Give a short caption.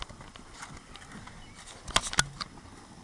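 A steer eating feed from a plastic pan, with irregular chewing and nosing sounds under a steady hiss. A few sharp knocks stand out.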